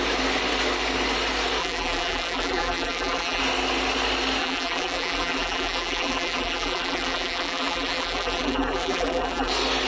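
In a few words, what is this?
frying meat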